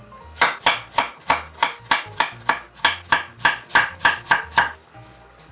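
Chef's knife dicing firm produce into small cubes on an end-grain wooden cutting board: a steady run of about fifteen sharp knocks, about three a second. The run starts just over half a second in and stops about a second before the end.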